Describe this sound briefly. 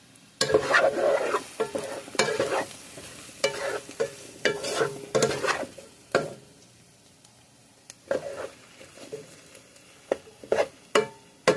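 Sliced mushrooms being stirred and turned with a spatula in a hot nonstick pan over sautéing onions, with irregular scraping, rustling strokes against a low frying sizzle.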